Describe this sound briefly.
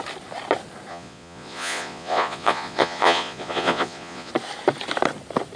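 A puppy chewing, shaking and dragging a red plastic toy through deep snow: a quick run of sharp plastic crackles and scrapes with snow crunching.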